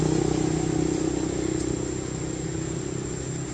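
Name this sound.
vehicle engine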